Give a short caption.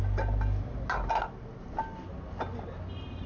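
Iron pans knocking and clinking against each other as they are shifted in a stacked pile, a few sharp clanks, some with a short metallic ring.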